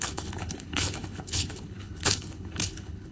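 A folded sheet of plain white paper being torn in two by hand along the fold, in several short, quiet rips.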